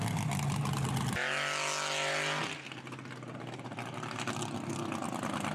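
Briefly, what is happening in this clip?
Mega truck engines revving hard again and again, the pitch climbing and falling with each blip of the throttle.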